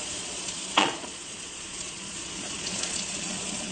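Oil sizzling under a ragi roti cooking on a hot tava, a steady hiss, with one sharp tap about a second in.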